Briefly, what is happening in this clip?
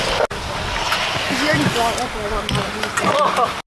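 Kick scooter wheels rolling on a concrete skatepark, with several sharp clacks as the scooters hit ramp edges and land, and distant voices of other riders in the background.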